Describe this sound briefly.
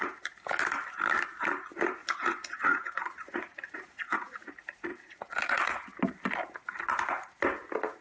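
Hard freezer ice being bitten off a block and chewed with the mouth close to the microphone.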